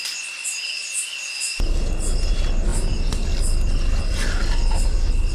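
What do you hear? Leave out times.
Crickets chirping steadily in rapid pulses, over scattered clicks and knocks of utensils on a clay cooking pot on a wood fire.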